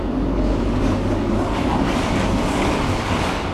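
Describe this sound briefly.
Tram running along the track.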